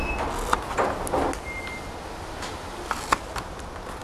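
Fingers pressing and rubbing reinforced tape down over a servo on a foam wing: faint rustling with a few light clicks, a little louder about a second in and a couple of sharper ticks past three seconds.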